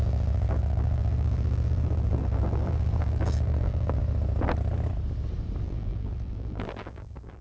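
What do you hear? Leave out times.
Harley-Davidson touring motorcycle's V-twin engine running at low speed, a steady low rumble heard from the luggage rack.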